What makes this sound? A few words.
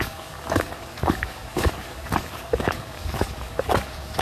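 footsteps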